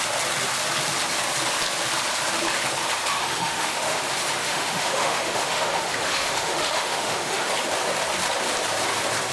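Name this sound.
water gush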